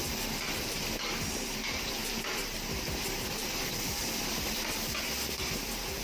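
Pork pieces and garlic sizzling in a large metal wok while a long metal spatula stirs them, scraping and knocking against the pan about once or twice a second.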